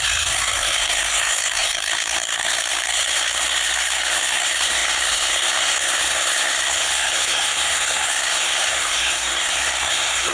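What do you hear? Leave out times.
Farm tractor running under load while pulling a disc harrow through tilled soil: a steady, noisy din with a faint wavering engine hum beneath.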